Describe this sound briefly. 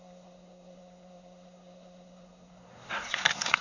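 A faint steady electrical hum.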